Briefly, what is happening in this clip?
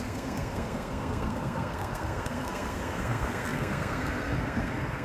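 Wind noise on the microphone of a bicycle ridden along a road, mixed with road and car traffic noise.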